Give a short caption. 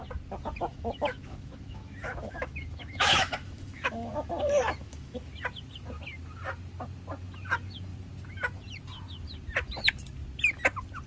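Chickens clucking as they forage, with many short clucks throughout and several louder calls.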